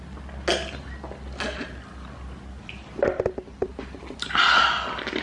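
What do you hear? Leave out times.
Close mouth sounds of people drinking from paper soft-drink cups.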